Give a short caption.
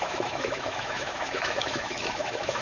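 Water trickling steadily, with scattered small clicks.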